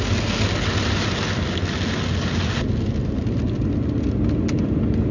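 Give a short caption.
Heavy rain on a moving car over steady engine and road rumble.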